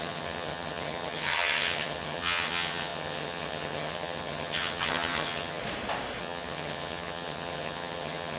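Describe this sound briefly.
Ice cubes clattering in several short bursts as they are scooped into a cup and tipped into a blender jar, over a steady background hiss.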